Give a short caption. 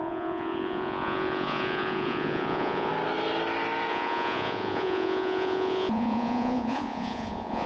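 Ford F100 pickup's engine and exhaust revving and pulling hard, its pitch climbing and dropping several times as it accelerates and eases off.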